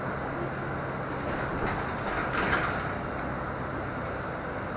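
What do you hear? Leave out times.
Steady engine and road noise of a city bus heard from inside the cabin.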